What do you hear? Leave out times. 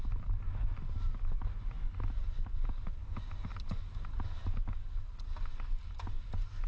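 Mountain bike ridden fast over a dry, rough dirt trail: a dense, irregular rattling and clattering of the bike and camera over bumps and loose dirt, over a steady heavy wind rumble on the action camera's microphone.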